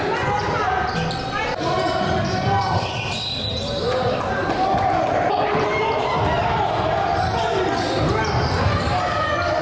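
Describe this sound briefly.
Basketball game sound in a large gym: a basketball dribbling on the hardwood court, among the voices of players and spectators. Everything echoes in the hall.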